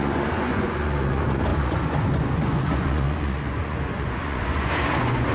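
A steady low rumble of vehicle or traffic noise, with a few faint light clicks in the middle and a short swell of hiss near the end.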